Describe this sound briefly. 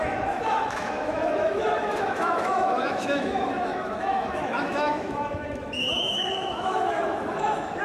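Voices calling and talking, echoing in a large sports hall, with occasional thuds. Three short, steady, high whistle-like tones sound.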